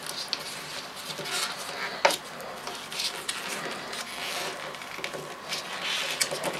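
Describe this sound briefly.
A cardboard strip being coiled up by hand on a tabletop.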